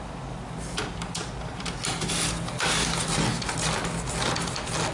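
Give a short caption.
Small screwdriver turning screws into the plastic side frame of a Lexmark laser-printer drum unit.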